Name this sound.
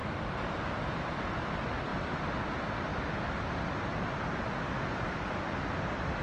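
waterfall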